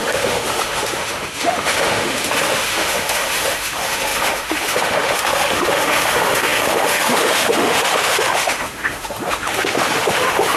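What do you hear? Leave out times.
A shar-pei dog splashing as it wades and bounds through a shallow stream, with ducks calling.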